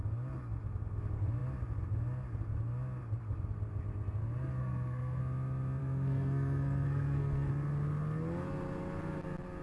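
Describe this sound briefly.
Snowmobile engine running on the trail, its pitch rising and falling as the throttle is opened and eased.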